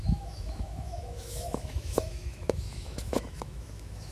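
Cardboard phone box being handled and opened: a series of sharp clicks and taps, with a brief rustle of packaging about one and a half seconds in.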